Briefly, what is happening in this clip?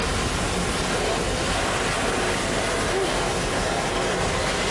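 Steady rushing wind noise on a handheld camera's microphone.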